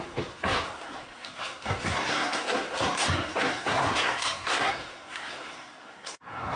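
Hurried footsteps and the handling of a wooden front door, a run of irregular knocks, clatters and rustles as it is opened. About six seconds in, the sound cuts out briefly and gives way to a steady outdoor background hum.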